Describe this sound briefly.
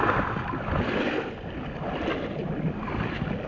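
Wind buffeting the microphone over the wash of sea water, irregular and noisy with no steady engine note.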